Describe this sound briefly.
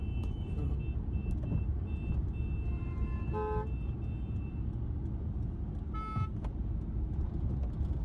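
Road and engine noise heard from inside a moving car, with vehicle horns honking.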